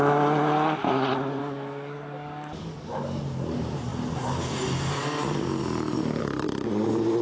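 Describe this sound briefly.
Renault Clio rally car driven hard through a tarmac rally stage, heard over several passes. The engine note climbs again and again through the gears, dropping at each shift, with tyre noise.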